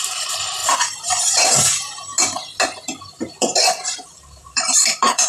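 A steel ladle stirring masala in a pressure cooker, scraping and clinking against the metal pot in a quick, irregular run of strokes. A steady hiss of the frying masala carries through the first second.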